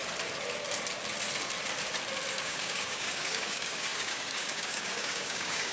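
Loaded wire shopping carts rolling over brick paving: a steady rattle of wheels and wire baskets.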